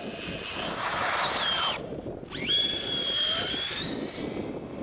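Traxxas Slash radio-controlled truck driving, its motor's high whine falling in pitch and cutting out about two seconds in, then rising again and holding steady. Heavy wind rumble on the microphone runs underneath.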